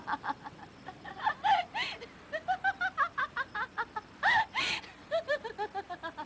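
A person laughing mockingly: a long run of quick, high 'ha' syllables, with two louder, breathier bursts about four and a half seconds in.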